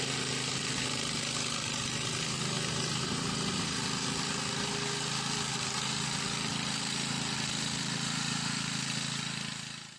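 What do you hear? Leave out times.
Honda GXV160 single-cylinder four-stroke engine of a motorised power barrow running steadily.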